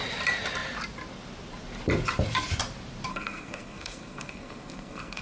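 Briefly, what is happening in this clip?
Scattered small clicks and ticks of plastic and metal parts being handled as an LCD display's backlight assembly is eased away from its metal chassis.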